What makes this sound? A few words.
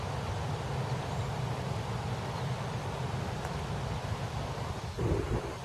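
golf club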